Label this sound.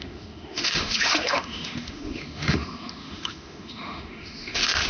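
water splash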